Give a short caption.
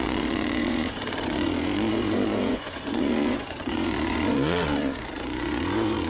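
KTM 300 XC two-stroke single-cylinder engine revving up and down as the throttle is worked, dropping off briefly again and again as the throttle is rolled off.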